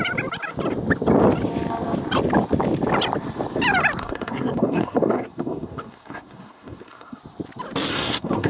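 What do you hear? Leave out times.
Hand ratchet wrench tightening the flange nuts on a fire hydrant extension.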